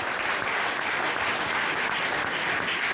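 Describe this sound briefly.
Audience applauding: dense clapping with a few sharper single claps standing out.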